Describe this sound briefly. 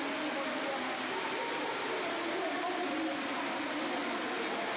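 Steady rush of water running through a salmon hatchery's fry rearing tank, with indistinct voices murmuring underneath.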